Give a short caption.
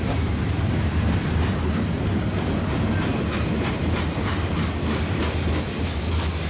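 Freight train of covered hopper cars rolling past at close range: a steady heavy rumble of wheels on rail, with clicks as the wheels cross rail joints.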